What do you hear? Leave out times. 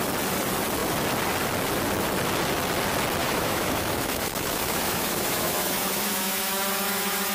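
Hexcopter's electric motors and propellers humming steadily, heard from the camera on board.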